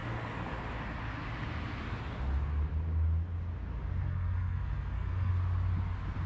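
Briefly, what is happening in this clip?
Street traffic: cars passing by one after another, each swelling and fading.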